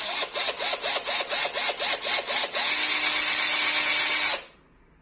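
Cordless drill boring into a hollow plastic chair leg. It runs in rapid pulses, about five a second, then runs steadily for under two seconds before stopping suddenly. The bit snaps off inside the plastic during this drilling.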